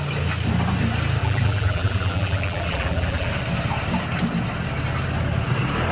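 Water spraying steadily from a handheld shower head onto a dog's coat and splashing into a sink.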